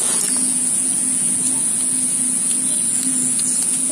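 Steady high-pitched insect chirring over a quiet background, with a few faint clicks as a small climbing perch is handled to free the hook from its mouth.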